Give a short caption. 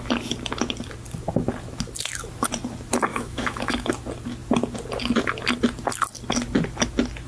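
Close-miked chewing of a mouthful of strawberry folding cake (sponge, cream and fresh strawberries): a dense run of irregular wet mouth clicks and smacks.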